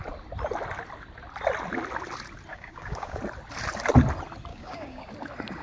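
Water splashing and sloshing from kayak paddle strokes and a dog wading through shallow water, with one sharper knock or splash about four seconds in.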